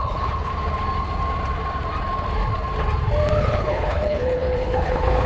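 Honda Africa Twin XRV750 V-twin engine running at low road speed, with a low rumble underneath. Its steady note drops in pitch twice in the second half.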